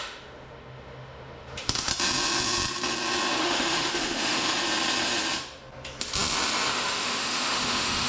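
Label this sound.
welder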